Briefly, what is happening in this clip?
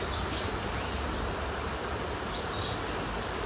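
Nature ambience: small birds chirping now and then.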